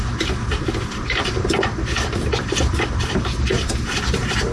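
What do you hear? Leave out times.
Small irregular metal clicks and scrapes of an L-shaped key turning the bolts of a tailgate check's mounting plate into a Jeep Wrangler's body, bolts being run in by hand before final tightening. A low steady hum runs underneath.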